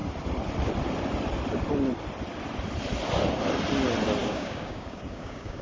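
Rough sea surf breaking and washing up the sand, with wind buffeting the microphone. A wave breaks and rushes in louder around the middle, then the wash fades.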